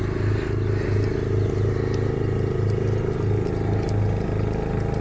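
An engine idling steadily: a low, pulsing hum with a few faint light ticks over it.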